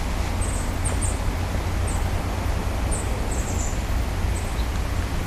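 Forest ambience: short, very high-pitched bird chirps at irregular intervals, about every second, over a steady low rumble and hiss.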